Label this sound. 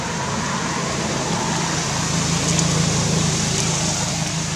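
engine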